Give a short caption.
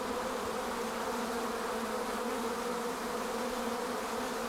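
Steady buzzing hum of a large honeybee colony clustered thickly on the front of its hive.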